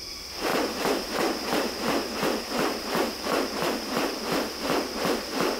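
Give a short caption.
Male magnificent riflebird in wing display.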